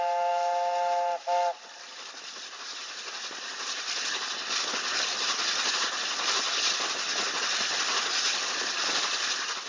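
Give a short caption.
A steam-hauled train running at speed, heard from an open carriage window: a steady rush of wheel and rail noise with wind on the microphone.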